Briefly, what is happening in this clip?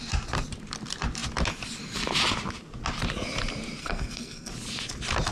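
Scattered light clicks and taps of a screwdriver and small laptop parts being handled while the cooling fan's screw is taken out, irregular and not in any rhythm.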